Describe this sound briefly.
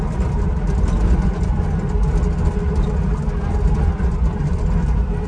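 Skid steer loader's engine running steadily under way, heard from inside the cab, with the machine rattling over rough ground.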